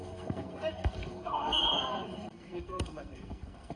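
A krachtbal ball thudding on the grass pitch a few times, with players shouting in the middle.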